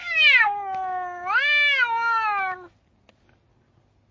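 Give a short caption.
Blue Scottish Fold cat giving three long, drawn-out meows, each wavering up and down in pitch.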